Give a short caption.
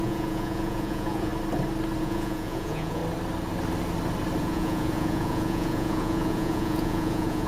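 Car engine idling with a steady, even hum, heard through the car's open window, with a few faint ticks.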